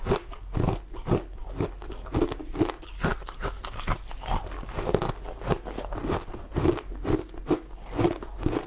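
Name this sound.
ice chewing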